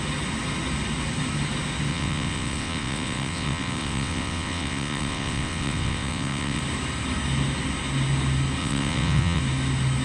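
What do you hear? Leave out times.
A steady low machine hum whose pitch steps up and down between two levels several times.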